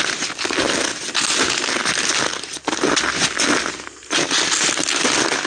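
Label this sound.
footsteps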